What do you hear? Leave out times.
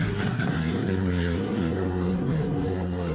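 Dirt bike engine running at high revs, its pitch wavering up and down.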